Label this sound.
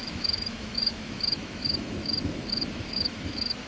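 crickets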